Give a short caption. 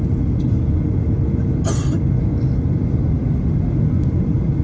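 Steady low rumble of a jet airliner's cabin on descent for landing: engine and airflow noise heard from a window seat.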